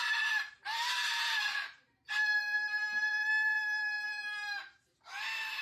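Moluccan cockatoo screaming: a string of loud, drawn-out calls with short breaks between them, the one in the middle held steady for about two and a half seconds.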